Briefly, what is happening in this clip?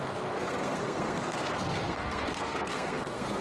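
Ice hockey rink ambience: a steady murmur of voices with skates scraping on the ice and a few sharp clacks.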